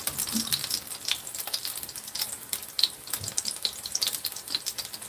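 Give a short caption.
Kimchi pancake frying in oil in a nonstick pan on a portable gas burner: a low, steady sizzle with many small crackling pops, and one louder burst just after it begins.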